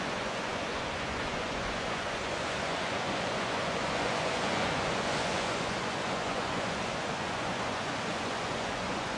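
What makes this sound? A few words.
ocean surf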